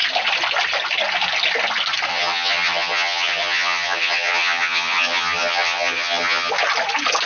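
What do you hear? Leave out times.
Many thin streams of water dripping and trickling off a mossy rock overhang into a small pool, a steady splashing that stays even throughout.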